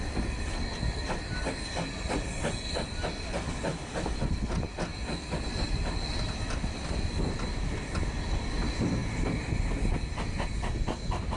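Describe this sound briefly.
A 760 mm narrow-gauge train rolling round a curve. The wheel flanges squeal in steady high tones over the running rumble.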